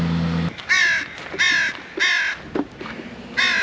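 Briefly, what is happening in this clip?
Crows cawing.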